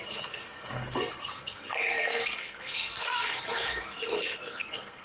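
Water poured from a plastic jug into a pressure-cooker pot, splashing onto meat and spices. It comes in faint, uneven spurts that start about half a second in.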